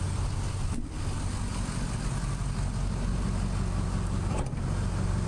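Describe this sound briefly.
Ford 6.0-litre Power Stroke V8 turbodiesel idling steadily.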